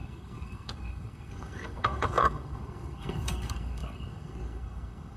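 A few light knocks and scrapes of a plant pot and soil being handled while a succulent is potted up: one tap about half a second in, a quick cluster about one and a half seconds in, and a rougher scraping patch just after. Faint high chirping carries on in the background.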